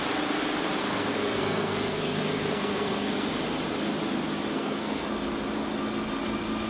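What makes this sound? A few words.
boat engine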